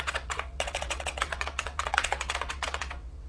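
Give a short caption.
Typing on a computer keyboard in quick runs of keystrokes broken by short pauses, over a steady low hum.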